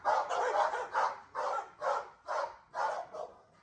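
A dog barking over and over, two to three barks a second, stopping shortly before the end.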